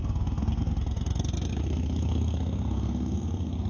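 Harley-Davidson Dyna's V-twin engine idling close to the mic, a steady, loping run of firing pulses through its Bassani Road Rage 3 exhaust, filling out a little about halfway through.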